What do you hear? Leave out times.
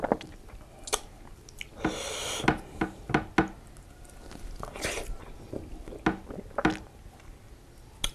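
Close-miked eating sounds of a man eating dhido and pork trotter curry by hand: chewing and biting with many irregular wet clicks and crunches.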